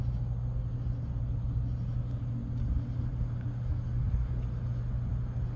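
A steady low mechanical hum, like an engine running at idle, under faint outdoor traffic noise.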